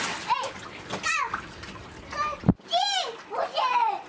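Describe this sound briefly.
A young child's high-pitched, wordless cries and exclamations, with water splashing as he wades in a shallow fish pond.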